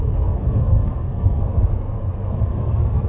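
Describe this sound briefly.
Steady rush of riding wind on the microphone of a handlebar-mounted camera, over the low rumble of a knobby bicycle tyre rolling on asphalt.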